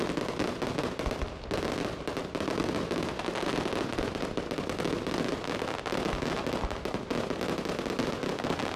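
Weco fireworks display: a dense, continuous barrage of shell bursts and crackling stars, many sharp cracks a second, thinning briefly about a second in.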